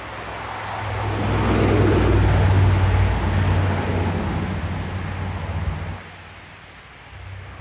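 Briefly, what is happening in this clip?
A motor vehicle passing by.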